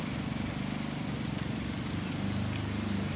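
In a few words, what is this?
plastic bracket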